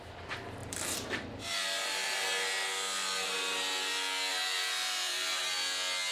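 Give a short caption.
Sheet-metal roof panel being cut with a power tool.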